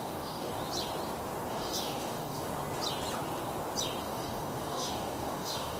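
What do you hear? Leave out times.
Small birds chirping: short, high chirps, irregular and repeated, over a steady background hiss of outdoor ambient noise.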